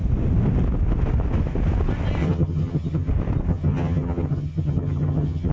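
Wind buffeting the microphone: a loud, uneven low rumble throughout, with a brief faint voice about one and a half seconds in.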